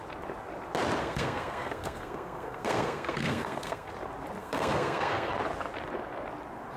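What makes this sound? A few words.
firework battery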